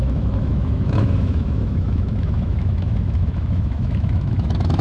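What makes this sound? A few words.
motorcycle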